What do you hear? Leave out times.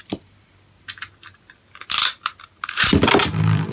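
Metal-wheel Beyblade spinning tops whirring in a plastic stadium with a low steady hum.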